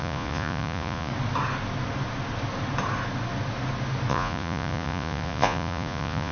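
Metal fork clinking against the side of a saucepan while stirring instant ramen noodles in boiling water: five sharp taps roughly a second or so apart, the one near the end the loudest, over a steady low hum.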